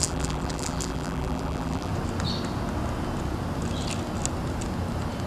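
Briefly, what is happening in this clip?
Rabbit gnawing on the willow sticks of its willow tent: bursts of rapid small crunching clicks.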